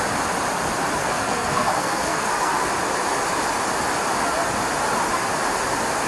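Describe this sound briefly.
Steady rushing of a jungle waterfall plunging into a wide pool, with faint voices of people bathing now and then.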